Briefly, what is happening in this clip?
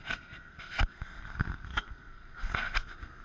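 Goliath steel roller coaster train rolling slowly through the station area, heard from the front car: a steady high-pitched hum under a low rumble.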